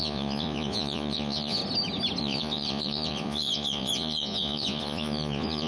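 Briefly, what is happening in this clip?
A crowd of newly hatched chicks peeping together: a mix of Leghorn, Merawang and Barred Rock chicks. The calls are rapid, overlapping, high peeps that each fall in pitch, over a steady low hum.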